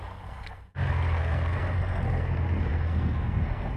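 A vehicle engine's loud, steady low rumble, starting abruptly about a second in after a brief drop-out; a fainter low hum comes before it.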